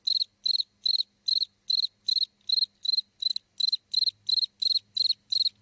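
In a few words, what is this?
chirping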